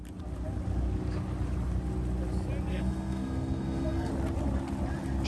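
A coaching launch's outboard motor running steadily underway, a low droning hum with water and wind noise, fading in at the start. A man's voice starts calling out loudly near the end.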